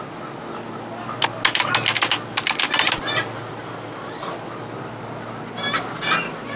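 A hen shut into a plastic bucket: a rapid burst of sharp clattering, about a dozen strikes over a second and a half, then a couple of short clucks near the end.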